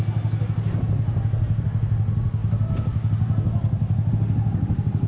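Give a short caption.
Custom big-scooter engine idling steadily, its exhaust pulsing fast and evenly without revving.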